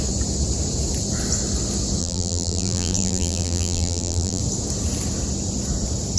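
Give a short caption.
Outdoor woodland ambience with a steady, high-pitched insect chorus throughout over a low background rumble. A few light clicks and rustles come from tools and pine-needle tinder being handled on a wooden bench.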